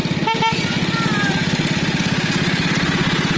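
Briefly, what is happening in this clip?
Small engine of a 7¼ inch gauge miniature locomotive running steadily with an even pulse as it hauls a passenger train.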